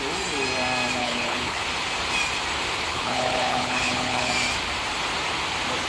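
Handheld electric rotary carving tool running against wood, a steady noisy whir with no breaks.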